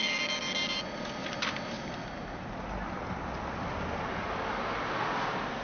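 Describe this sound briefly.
Street ambience.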